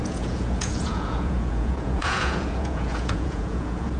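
A few light clicks and one sharper knock about two seconds in from hands handling an open desktop PC case and its parts, over a steady low hum.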